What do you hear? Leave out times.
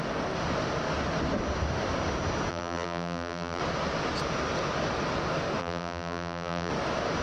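Inside the cabin of an R68 subway car running along the track: steady running noise of the wheels and car, with a thin high steady whine.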